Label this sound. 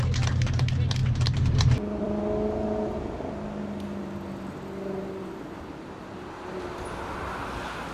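clapping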